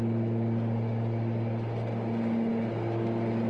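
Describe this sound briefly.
Ryobi 80-volt battery-powered zero-turn riding mower running with its mulching blades spinning as it drives over leaves: a steady electric hum made of a low drone and several higher steady tones, with a light rushing noise underneath.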